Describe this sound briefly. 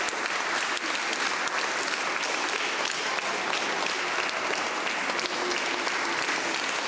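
Audience of schoolchildren applauding.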